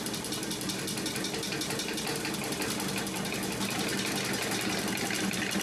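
Homemade battery-powered electric-motor flywheel rig running: a steady motor hum with a fast, dense rattling tick from the moving arms and cranks. The rattle grows louder and higher about four and a half seconds in and eases off near the end.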